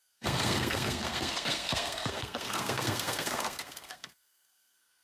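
A run of crashing and banging lasting about four seconds: many sharp impacts and glass-like breaking, tailing off and stopping abruptly.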